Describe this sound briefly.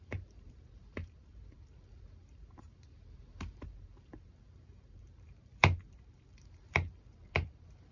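A Pomeranian chewing a raw pork backbone: scattered soft clicks and crunches of teeth on bone.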